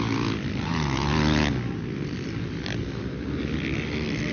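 Motocross bike engines revving hard. One climbs in pitch and is loudest about one and a half seconds in, then drops away suddenly, with the steady drone of other bikes on the track underneath.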